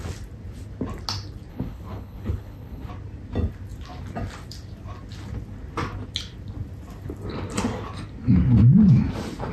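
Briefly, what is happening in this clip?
Close-up eating sounds of a man eating rice, stir-fried chicken and pechay by hand: soft chewing, lip smacks and small wet clicks.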